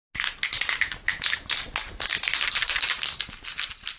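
A rapid, irregular run of clicks and crackles that fades out shortly before the end.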